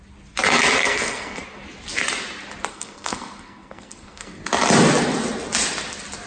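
Hard-soled shoes taking slow steps across a concrete floor, each step crunching small white cubes underfoot, about five steps in all.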